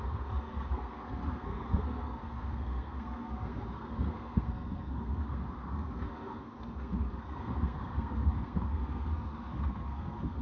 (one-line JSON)
{"title": "Rostrevor, UK - Contact Mics on Drainage Pipe to the Lough", "date": "2016-02-19 13:05:00", "description": "Recorded with a pair of JrF contact mics and a Marantz PMD 661", "latitude": "54.10", "longitude": "-6.19", "altitude": "4", "timezone": "Europe/London"}